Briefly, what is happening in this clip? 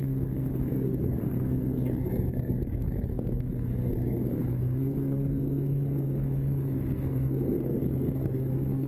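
Vintage stand-up jet ski's two-stroke engine running steadily at speed.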